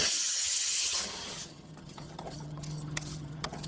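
Fresh curry leaves hissing loudly in a hot kadai with roasting chana dal for about a second, then dying down. After that comes the quieter scrape and rattle of a wooden spatula stirring the dal and leaves.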